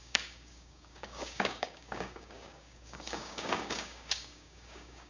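Rope being pulled and handled: a few soft swishes as it is drawn through, with scattered light clicks and taps.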